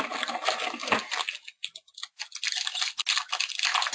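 Foil trading-card pack crinkling and rustling in the hands as it is handled and torn open, with quick crisp clicks; busiest in the first second and a half, then scattered, picking up again near the end.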